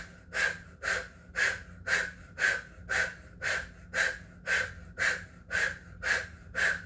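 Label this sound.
breathing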